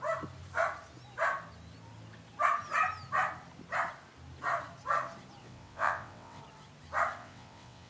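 A Belgian Malinois puppy barking: about a dozen short barks at irregular intervals, stopping about seven seconds in.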